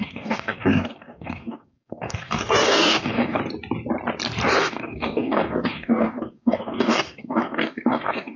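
Close-miked eating by hand: wet chewing and lip smacking with many short clicks, and fingers squishing rice and curry on the plate. Two longer, louder bursts come about two and a half and four and a half seconds in.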